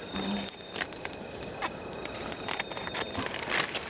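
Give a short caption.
Crickets trilling steadily in one continuous high-pitched drone.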